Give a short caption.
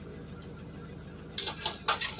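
Scrap metal being handled in the back of a van: scattered clanks and clinks of steel pieces knocking together.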